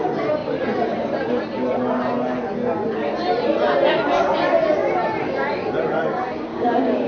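Many people chatting at once: a steady hubbub of overlapping conversations in a large hall.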